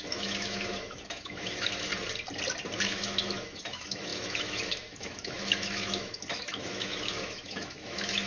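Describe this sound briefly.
2001 Simpson Esprit 550 washing machine agitating a full load of clothes in water during the wash.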